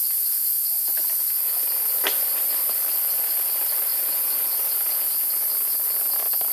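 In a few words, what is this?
insects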